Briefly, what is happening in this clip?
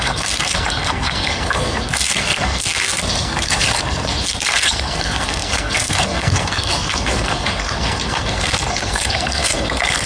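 Giant panda chewing and crunching bamboo shoots.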